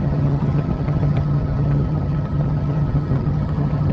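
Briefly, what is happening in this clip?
Helicopter running steadily in flight, heard from on board: a loud, even low drone from the rotor and engine, with a constant whine over it.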